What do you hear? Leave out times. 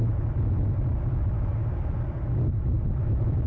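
Steady, loud, low roar of wind and breaking surf, with no distinct events or calls standing out.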